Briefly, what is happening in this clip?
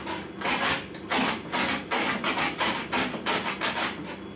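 Small kitchen hatchet finely chopping green cabbage leaves on a wooden cutting board.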